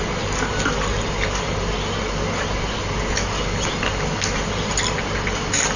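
A man chewing and eating rice and curry with his fingers: soft mouth sounds and scattered small clicks, with one sharper smack near the end.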